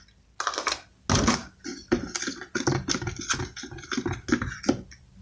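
A spoon stirring a watery slime mixture in a small plastic cup, clicking and scraping against the cup in quick repeated strokes, about three to four a second. The strokes begin about one and a half seconds in, after a louder knock.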